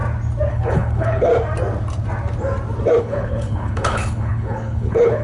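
A dog barking: three short single barks about every two seconds.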